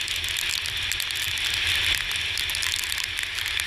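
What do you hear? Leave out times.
Rain striking the GoPro Hero4 camera as a dense, irregular crackle of ticks, over a steady hiss and low rumble of wind and the Yamaha T-Max 530 scooter riding on a wet road.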